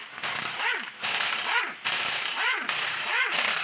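Impact wrench hammering out the end-cover bolts of a Sauer-Danfoss hydraulic drive motor, in several short bursts, each rising in pitch as the wrench spins up.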